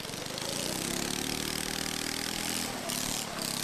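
Small Predator engine on a motorized drift trike, revving up over the first second and running hard through its centrifugal clutch and chain drive, with a brief drop in revs about three seconds in before it picks up again.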